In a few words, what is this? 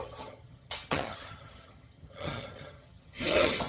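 breathing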